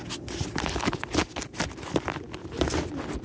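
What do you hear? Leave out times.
Handling noise from a phone held in the hand with its lens covered.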